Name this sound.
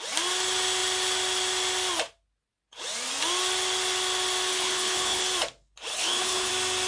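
cordless drill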